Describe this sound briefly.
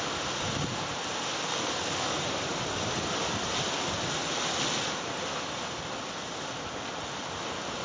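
Ocean surf washing and breaking against granite rocks along the shore: a continuous rush of churning water that swells and ebbs a little, with wind buffeting the microphone.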